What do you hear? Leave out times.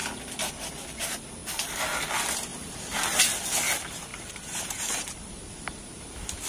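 Fresh banana leaf being cut with a knife and torn into pieces: a series of crisp ripping, rustling strokes.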